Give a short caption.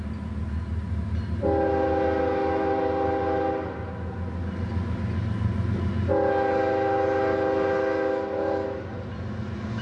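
CSX freight train's air horn sounding a series of long multi-tone blasts as the locomotives pass through a grade crossing. Under the horn runs the steady rumble of the diesel locomotives and the cars rolling over the rails.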